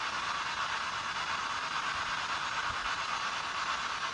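Steady background hiss with no distinct event, and a faint low thump about three seconds in.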